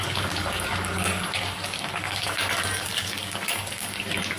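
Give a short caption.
Hot oil sizzling and crackling in a kadai as halved boiled eggs fry.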